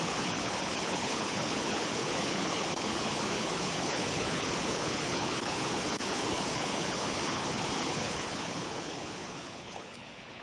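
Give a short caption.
Cumberland Falls.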